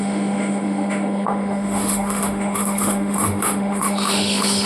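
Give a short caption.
Whole spice seeds (coriander, fennel, mustard, cumin and fenugreek) being ground by hand on a sil batta, a stone grinding slab worked with a stone roller.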